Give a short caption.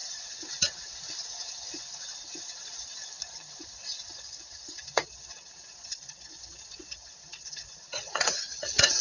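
Onions, green chillies and ginger paste sizzling in hot oil in an aluminium pressure cooker, with a steel ladle scraping and knocking against the pot as they are stirred.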